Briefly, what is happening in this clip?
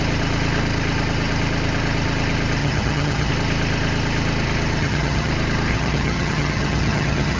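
Kubota LX2610 compact tractor's three-cylinder diesel engine running steadily, its note shifting now and then.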